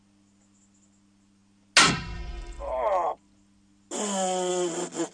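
A Husqvarna Model 45 carbine in .45-70 fires once about one and a half seconds in: a sudden, very loud shot with a ringing tail. A second loud ringing sound, falling in pitch, follows about three and a half seconds in. A faint steady low hum runs underneath.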